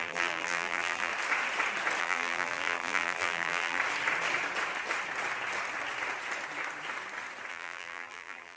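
Audience applauding, steady dense clapping that fades away over the last couple of seconds and cuts off.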